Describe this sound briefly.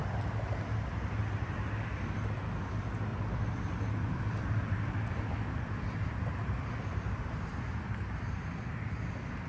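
Mercedes 380SL's 5.0-litre V8 idling steadily with a low, even hum.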